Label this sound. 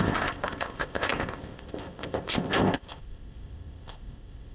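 padlock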